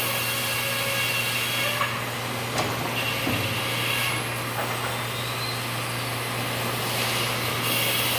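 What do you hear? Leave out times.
Helle circular sawmill running: a steady, loud low machine hum with a hiss that swells and fades several times.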